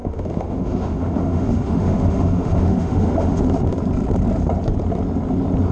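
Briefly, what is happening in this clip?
Mountain bike riding along a dirt singletrack.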